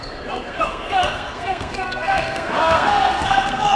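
Basketball dribbled on a gym floor and sneakers squeaking in many short chirps as players run a fast break, with spectators' voices calling out, loudest near the end.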